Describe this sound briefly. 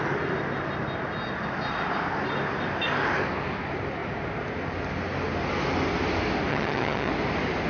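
Steady street noise of road traffic.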